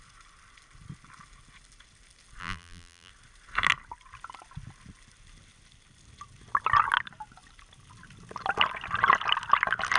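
Underwater bubbling and water rushing heard through a diver's camera housing, in separate short bursts and then a longer, louder stretch near the end that stops abruptly.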